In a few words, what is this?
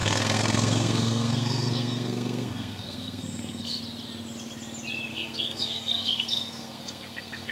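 birds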